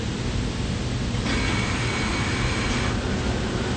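Cardboard packaging being handled, with a faint rustle of the box from about one and a half seconds in to about three seconds, over a steady low rumble.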